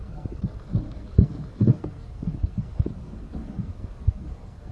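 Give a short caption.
Irregular low knocks and taps as pliers work on the brass plates of a mechanical clock movement.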